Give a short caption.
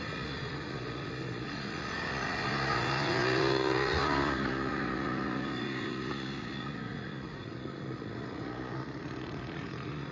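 A 160cc pit bike's single-cylinder four-stroke engine heard from on board the bike while racing.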